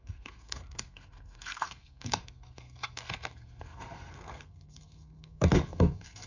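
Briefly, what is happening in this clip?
Shrink-wrapped decks of playing cards handled and set down on a wooden table: crinkling and rustling of the plastic wrap.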